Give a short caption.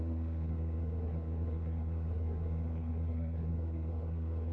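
Piper PA-28 light aircraft's piston engine and propeller droning steadily, heard from inside the cockpit as the plane climbs.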